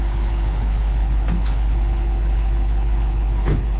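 2019 RAM 5500's 6.7-litre Cummins inline-six turbo-diesel idling steadily, with a short sharp knock near the end.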